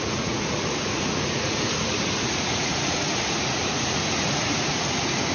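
Steady rushing of a waterfall in full flood, a continuous even wash of water noise.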